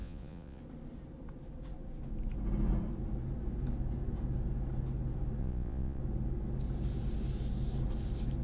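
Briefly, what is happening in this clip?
Pen tip scratching across paper in several long strokes, lines drawn along a ruler.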